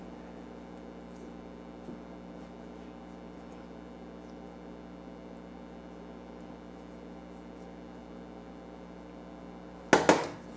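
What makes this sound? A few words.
mixing bowl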